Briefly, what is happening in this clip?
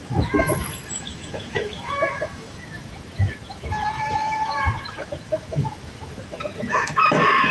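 Farmyard chickens clucking faintly, with a rooster crowing.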